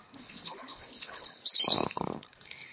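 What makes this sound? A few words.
footsteps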